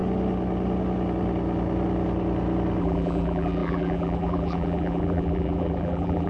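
Ferrari 599 GTB Fiorano's 6.0-litre V12 idling steadily, with no revving.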